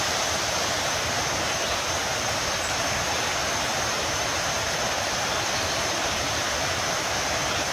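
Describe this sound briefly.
Creek water running, a steady even rush.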